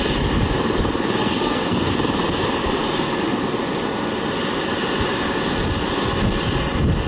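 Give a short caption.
Twin-turbine Eurocopter EC135 T2+ helicopter running on the ground with its main rotor and Fenestron ducted tail rotor turning.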